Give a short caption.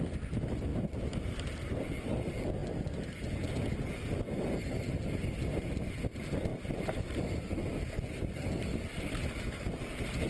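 Mountain bike riding fast down dirt singletrack, heard from a helmet-mounted camera: wind rushing over the microphone and tyre noise, with constant rattling and knocking of the bike over roots and bumps.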